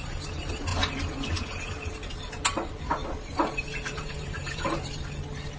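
Metal spoon stirring toothpaste into water in a glass bowl, with light clinks and taps of the spoon against the glass and one sharper clink about two and a half seconds in.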